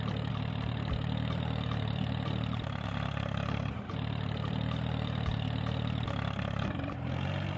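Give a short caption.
Tractor engine running steadily at an even speed.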